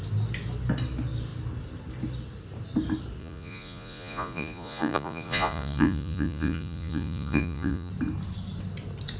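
A person eating rice by hand from a ceramic plate: close chewing and mouth sounds, with scattered light clicks and clinks of fingers against the plate, over a low steady hum.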